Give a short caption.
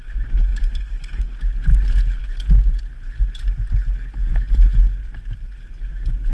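Mountain bike riding fast down a rough dirt trail, heard from a camera on the bike or rider: bouts of low rumble with rattling clicks and knocks as it goes over bumps, and a steady high buzz throughout.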